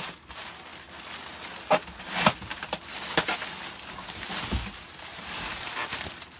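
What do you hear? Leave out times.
Plastic air-cushion packaging wrap crinkling and rustling as it is handled and pulled out of a cardboard box.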